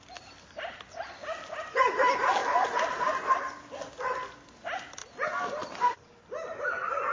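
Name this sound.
puppy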